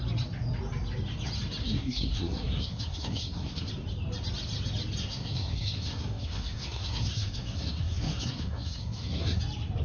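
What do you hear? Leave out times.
Many small birds chirping continuously in a dense high chorus, over a steady low rumble.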